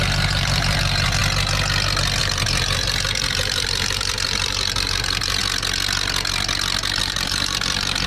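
A monster truck's Ford V8 engine idling steadily, loud and close.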